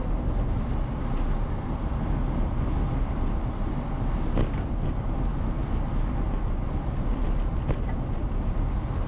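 Steady low wind rumble on the microphone of a camera carried on a moving bicycle, mixed with tyre noise on the paved path, with a few light clicks.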